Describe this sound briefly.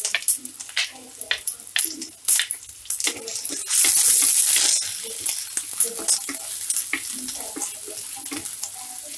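Chopped ginger, garlic and green chillies sizzling in coconut oil in a clay pot, stirred with a wooden spatula that clicks and scrapes against the pot.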